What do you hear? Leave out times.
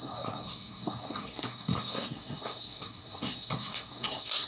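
Eating by hand: fingers mixing rice and curry on a steel plate.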